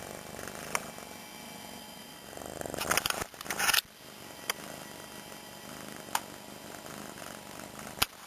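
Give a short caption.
Domestic cat purring loudly and steadily close to the microphone, with a few brief clicks and bumps along the way.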